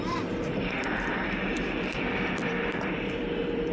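Steady drone of a moving vehicle with wind rushing past, a gust of hiss swelling about a second in and easing off near three seconds, and a few sharp clicks.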